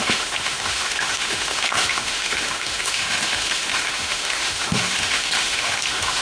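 Chicken leg quarters deep-frying in hot oil in a wok over high heat: a steady sizzle with scattered crackles and pops, and two louder cracks about one and a half and four and a half seconds in. The skins were boiled and dried before frying so that the oil spatters little.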